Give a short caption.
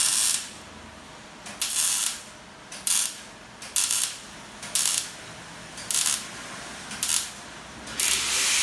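Electric welder laying tack welds on a scooter's steel exhaust pipe.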